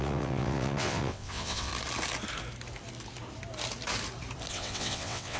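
Plastic snack wrappers crinkling as packaged croissants are handled, with sharp crackles about half a second in, again a few seconds later and near the end. A low steady background rumble drops away abruptly about a second in.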